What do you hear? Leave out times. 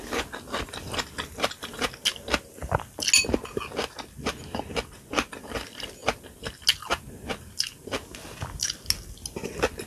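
Close-up eating sounds of a person crunching and chewing raw vegetables, a cucumber slice among them: a steady run of wet, irregular crunches and chews.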